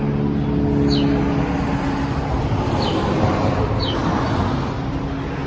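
Road traffic going by, a steady rumble and hiss of passing vehicles, with a bird's short falling chirp heard three times.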